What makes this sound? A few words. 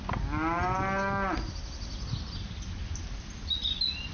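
cow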